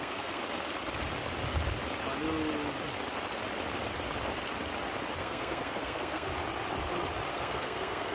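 Heavy rain pouring steadily, a dense even hiss, with a brief low thump about one and a half seconds in.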